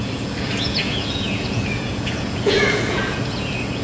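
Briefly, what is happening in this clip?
Bird-like chirps and short squeaky calls, many quick rising and falling notes, from a wildlife video played back over the hall's speakers, over a steady low hum; the loon researcher cannot yet say what makes the sound.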